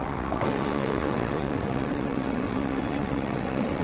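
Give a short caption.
Steady outdoor background noise with a few faint clicks.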